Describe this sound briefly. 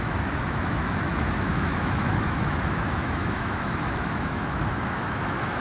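Surf washing up a sandy beach.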